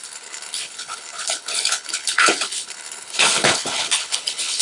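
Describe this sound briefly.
Scattered sharp clicks, knocks and rustles as gloved hands push artificial plants down into the white gravel and stones of a glass jar terrarium.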